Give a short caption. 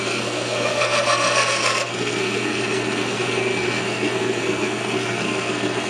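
South Bend 13-inch lathe running with a steady hum while a turning tool cuts a shallow oil relief into a half-inch 1018 steel shaft.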